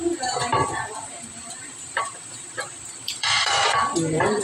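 Metal kitchen tongs clicking and knocking against a dish while roasted chicken pieces and grilled lemon halves are moved about, in a few separate taps, with a louder, longer stretch of scraping noise about three and a half seconds in.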